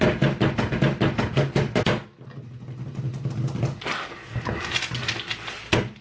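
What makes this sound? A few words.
knife chopping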